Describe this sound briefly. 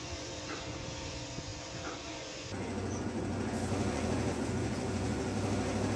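Steady machine hum holding a few even tones.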